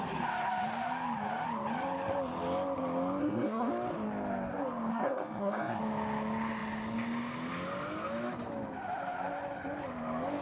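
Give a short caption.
Nissan Skyline R32 drifting: its engine revs rise and fall again and again as the driver works the throttle through the slides, over a steady screech of sliding tyres.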